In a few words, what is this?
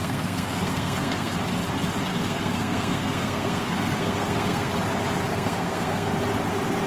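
combine harvester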